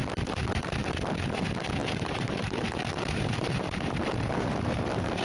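Wind rushing steadily over the microphone of a mountainboard rolling fast downhill, mixed with the rumble of its air-filled tyres on asphalt.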